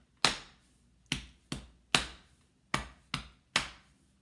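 Body percussion: hands striking the body in a steady repeating rhythm, three quick hits per bar with the third the loudest, repeating about every second and a half.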